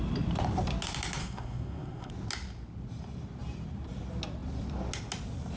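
A quick run of four or five sharp mechanical clicks about a second in, one more click a little later, and two close together near the end, as an amplifier and multimeter probes are handled on the bench.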